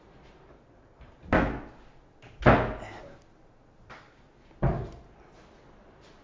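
Wardrobe and wall-cabinet doors being swung shut, giving three thuds. The second thud is the loudest, and each one dies away quickly.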